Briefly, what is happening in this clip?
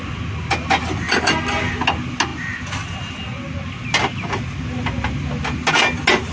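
Scattered sharp metallic clicks and knocks of hands and tools on the engine while the four-cylinder engine is rotated by hand to bring cylinder three up for tappet adjustment.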